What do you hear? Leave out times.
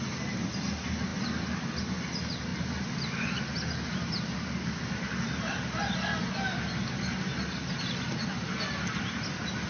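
Outdoor ambience in an open grassy field: a steady low hum with many faint chirps and calls of birds and insects, and a light click now and then.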